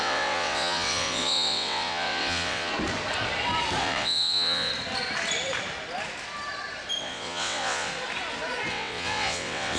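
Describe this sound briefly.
Gym crowd talking and calling out during a basketball game, with a basketball bouncing on the hardwood floor and short high squeaks of players' shoes on the court.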